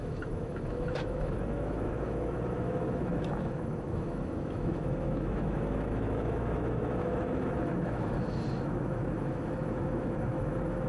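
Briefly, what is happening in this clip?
Car engine and road noise heard inside the cabin.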